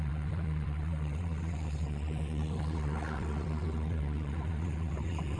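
UH-60 Black Hawk helicopter hovering just above the ground at takeoff: the main rotor and twin turboshaft engines make a steady low drone.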